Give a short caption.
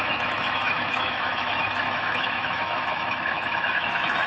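Tractor engine running steadily, heard thin and tinny with little low end.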